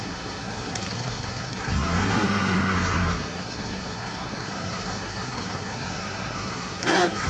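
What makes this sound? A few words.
bus engine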